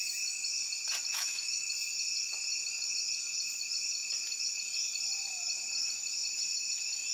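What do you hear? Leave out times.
Steady chorus of tropical forest insects, a continuous high trilling in two pitch bands.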